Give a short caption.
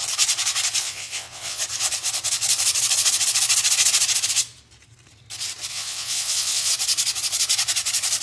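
Hand sanding the saw-cut edges of a wooden board with a square of 100-grit sandpaper to knock off splinters: fast back-and-forth rasping strokes.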